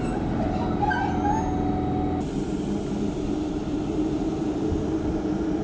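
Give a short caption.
SNCF BB 22200-class electric locomotive moving slowly with its coaches.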